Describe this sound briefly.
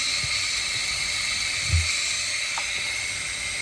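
A toy coaxial RC helicopter's small electric motors whine steadily at a high pitch as the rotors spin.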